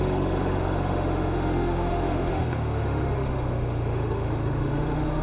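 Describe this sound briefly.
Polaris quad bike's engine running under throttle.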